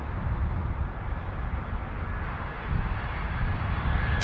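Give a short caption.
Boeing 747-400 jet airliner on final approach, its four engines giving a steady rumble with a high fan whine that swells as the aircraft passes close by. The whine drops in pitch as it moves away toward the runway.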